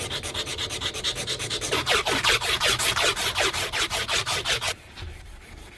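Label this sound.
hand sanding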